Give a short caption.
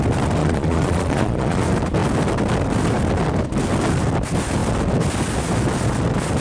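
Loud steady rush of wind and wheel-on-rail noise from a fast-moving train, with wind buffeting the microphone at the open door.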